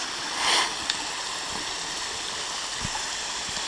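Water trickling over small rock cascades into a creek pool, a steady soft rush, with a brief swish of noise a little under a second in.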